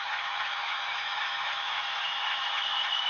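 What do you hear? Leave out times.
Several OO gauge DCC sound-fitted model diesel locomotives running their idling diesel engine sounds together through small onboard speakers, thin and without bass.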